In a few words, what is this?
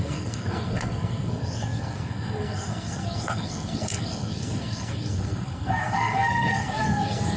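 rooster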